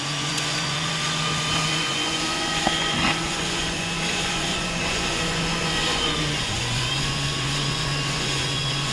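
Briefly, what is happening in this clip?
Jet ski engine running at a steady cruising speed.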